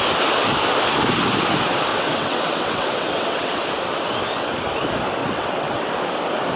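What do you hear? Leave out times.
Steady outdoor rushing noise, with no voices or calls standing out.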